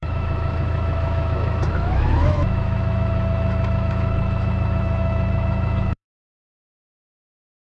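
Diesel tractor engine running steadily with an even hum, with a brief rising whine about two seconds in. The sound cuts off abruptly to silence about six seconds in.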